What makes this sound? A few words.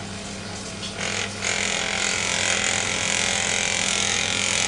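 massager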